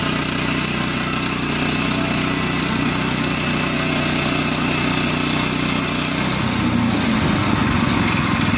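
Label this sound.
sawmill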